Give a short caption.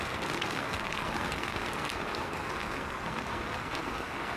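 Light rain falling.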